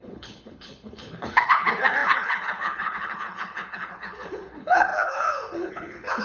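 Two young men laughing hard together in quick repeated bursts: quiet at first, breaking into loud laughter about one and a half seconds in, with louder bursts about five seconds in and again near the end.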